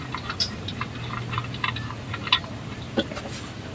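Old engine oil draining from a Honda HR-V's sump into a catch pan, heard as scattered faint drips and ticks at irregular spacing over a low steady hum.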